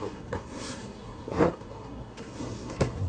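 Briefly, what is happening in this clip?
Plastic takeout food containers and lids being handled on a table: scattered clicks, knocks and rustles.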